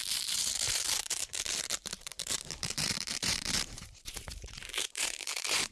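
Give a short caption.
Hook-and-loop (Velcro) fastener strips peeled apart by hand again and again, each pull a crisp, crackling rip.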